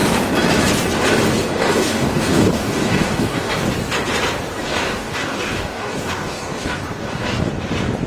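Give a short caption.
Freight train tank cars and covered hopper cars rolling past close by, wheels clacking over rail joints under a steady rumble.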